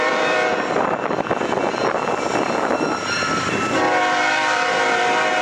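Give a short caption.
BNSF freight train's diesel locomotives working as the train pulls away, a steady rumble.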